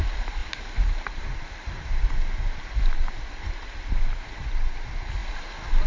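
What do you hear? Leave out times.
Wind buffeting the microphone in uneven gusts over the steady rush of river water around an inflatable kayak, with scattered small splashes and ticks.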